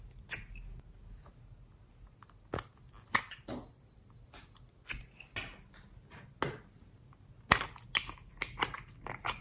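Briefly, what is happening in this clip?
Small plastic slime containers being handled and opened by hand: irregular sharp clicks and short crackles of the plastic shells and lids, with sticky slime sounds in between.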